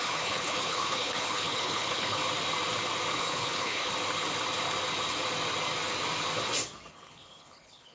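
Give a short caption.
Miele W1 front-loading washing machine running mid-wash.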